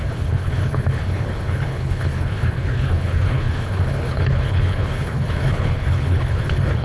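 Wind rushing over a paraglider pilot's camera microphone in flight, a steady low rumble, with a few sharp clicks scattered through it.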